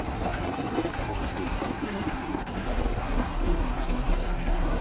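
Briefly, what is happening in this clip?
Water trickling and splashing in a small, partially frozen stream.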